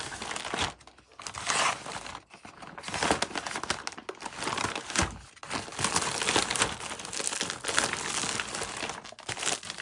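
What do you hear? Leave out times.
Plastic courier mailer bag crinkling and tearing as it is ripped open by hand and the jeans inside are pulled out.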